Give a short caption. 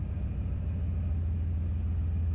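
Diesel locomotive hauling a freight train approaches and passes close by, its engine a steady deep drone.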